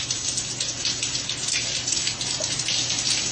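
Water pouring in several thin streams from a sagging ceiling, a steady splashing patter. The ceiling drywall is bulging with water pooled above it from a leak.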